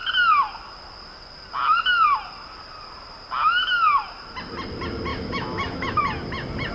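Geese calling: three drawn-out calls that rise and fall in pitch, about two seconds apart, then from about four seconds in many short honks from a flock overlapping, over a low rumble that builds toward the end.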